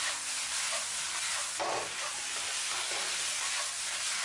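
Eggplant and green peppers sizzling in a wok over high heat while being stir-fried with a wooden spatula, a steady hiss with scraping strokes. One louder spatula stroke a little under two seconds in.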